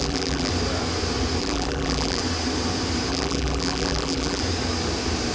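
MSR PocketRocket 2 canister stove burning at full flame on an MSR IsoPro gas canister: a loud, steady rushing hiss of gas and flame with a low rumble underneath.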